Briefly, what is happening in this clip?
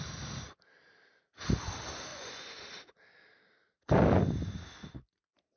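A person blowing three long, hard puffs of breath at a paper smoke detector to set it off, with quieter in-breaths between the puffs.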